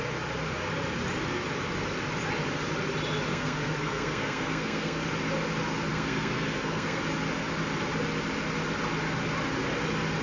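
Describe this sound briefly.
Diesel engine of a John Deere utility tractor running steadily at low throttle as it pulls a wagon slowly.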